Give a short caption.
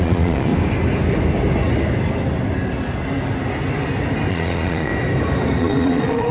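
Autorack freight cars rolling past: a steady, loud rumble of steel wheels on rail, with high-pitched wheel squeal that comes and goes, at times several squealing tones at once.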